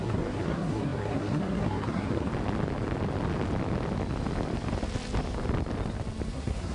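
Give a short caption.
3DR Solo quadcopter's electric motors and propellers running loud and steady in flight, heard from the camera on board with wind buffeting the microphone.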